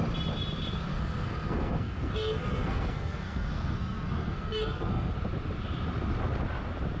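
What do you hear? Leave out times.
Motorcycle riding in traffic: a constant low wind rumble on the microphone over the running engine.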